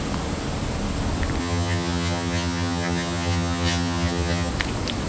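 A Persian cat chewing small bits of food picked off the ground: a scatter of small, irregular crunching clicks.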